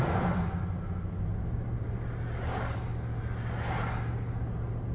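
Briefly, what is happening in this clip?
Steady low engine and road drone inside a moving vehicle at highway speed.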